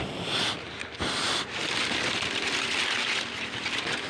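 Rustling and scraping of dry palm fronds being pushed aside and handled, in uneven swells, louder about two seconds in.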